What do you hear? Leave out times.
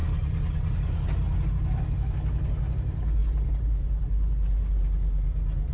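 1989 Ford F250's 5.8-litre V8 running as the truck drives along a gravel road, heard from inside the cab as a steady low rumble with road noise. The truck is running well on its newly replaced in-tank fuel pump.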